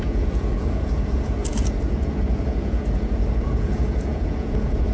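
Steady low background rumble, with a few faint clicks about two seconds in.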